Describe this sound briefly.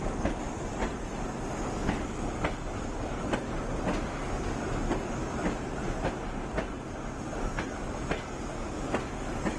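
Double-decker passenger coaches rolling slowly past as the train pulls out: a steady rumble of steel wheels on rail, with frequent sharp clicks and clacks as the wheels cross rail joints.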